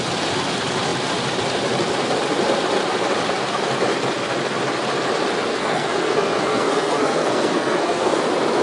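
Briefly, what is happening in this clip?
Automatic car wash working over the car, heard from inside it.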